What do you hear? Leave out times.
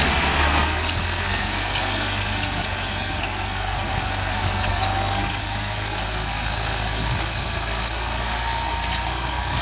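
Steyr 8100 tractor's diesel engine running steadily under load while pulling a mounted plough through the soil.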